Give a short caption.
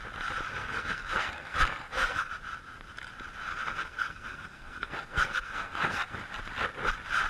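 Handling noise from a body-worn action camera: irregular scraping, rustling and knocks as it rubs against hands, clothing and a camera strap, over a steady hiss.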